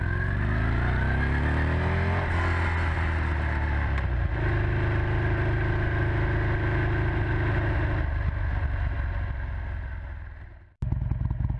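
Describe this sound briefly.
Buell XB9SX V-twin engine heard close to the exhaust.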